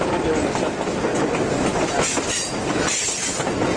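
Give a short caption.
Passenger train's steel wheels rolling along the rails, a steady rumble broken by many clacks over rail joints, with brief, scattered high wheel squeals.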